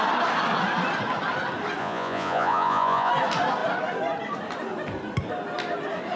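Audience laughing, loudest at the start, swelling again about two and a half seconds in, then trailing off.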